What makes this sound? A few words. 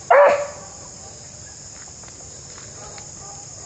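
dog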